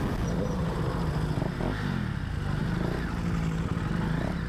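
KTM Duke 390's single-cylinder engine slowing from highway speed: its pitch falls through a couple of downshifts, then it settles to a steady idle about three seconds in.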